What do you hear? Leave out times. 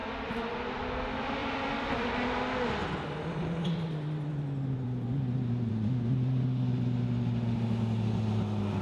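M-Sport Ford Fiesta WRC rally car's 1.6-litre turbocharged four-cylinder engine.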